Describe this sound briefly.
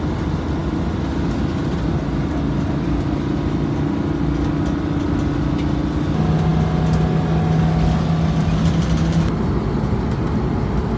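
Motorhome driving at highway speed, heard from inside the cab: steady engine and road noise with a low droning hum that shifts pitch a few times.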